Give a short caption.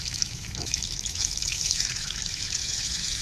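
A stream of water splashing onto sweet limes in a plastic colander as they are rinsed.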